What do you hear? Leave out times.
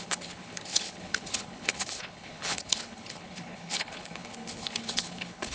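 Sheets of paper being handled and shuffled on a wooden table: a faint run of light ticks and rustles.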